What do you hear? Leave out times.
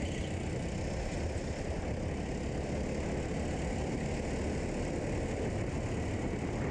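Racing kart engine running hard under the driver's seat, loud and continuous, its note rising and falling a little with throttle through the corners.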